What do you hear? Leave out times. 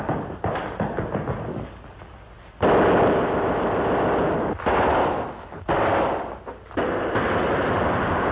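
Gunfire and blasts on an early sound-film track.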